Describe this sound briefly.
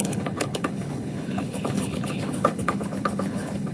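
Light, irregular clicks and scrapes of a Phillips screwdriver turning a screw in a fuel filter's metal mounting clamp, with a low steady hum underneath.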